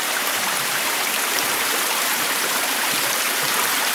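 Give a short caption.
Stream water rushing steadily below.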